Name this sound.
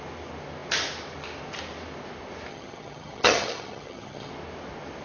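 knock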